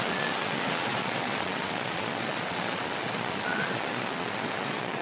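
Steady roar of giant ocean waves breaking, a continuous rush of whitewater.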